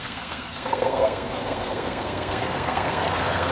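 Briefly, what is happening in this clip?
G-scale model train running on garden track, heard from on board one of its cars: a steady rolling rumble of wheels on the rails.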